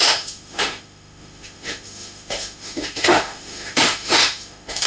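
Paper word cards being handled: a series of short rustles and light taps as a card is pressed onto a whiteboard and others are sorted, with the loudest rustle near the end.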